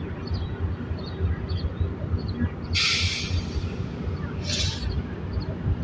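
Low rumble of an approaching Metrolink MP36 diesel locomotive, with small birds chirping. Two short hissing bursts come about two and a half and four and a half seconds in, the first the louder.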